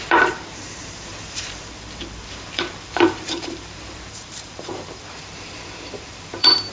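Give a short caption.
A small steel block, the blank for a sword guard, being handled on a wooden workbench: about six sharp metallic clinks and knocks as it and the tools are set down and moved.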